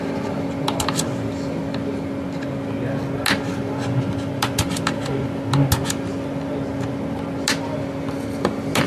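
Sharp plastic clicks at irregular intervals as the Dell Vostro 7590 laptop's bottom case is pried away from the palm rest and its clips come loose, the loudest about three seconds in. A faint steady hum lies underneath.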